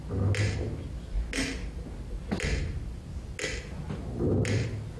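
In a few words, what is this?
percussion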